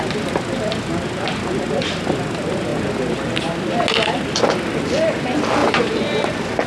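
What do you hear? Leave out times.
A single sharp crack as a batter swings at a baseball pitch.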